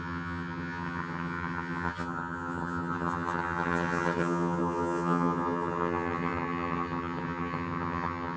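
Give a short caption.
Airbus A319 airliner's jet engines running at taxi power as it taxis and turns.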